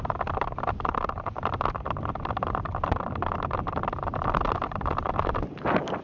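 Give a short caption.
Wind rushing over the microphone on a fast bicycle descent, with constant small rattles and clicks.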